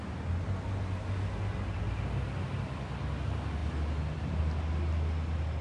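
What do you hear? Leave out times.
Heavy traffic on a city avenue: cars, taxis and a van driving past with a steady engine rumble and tyre noise.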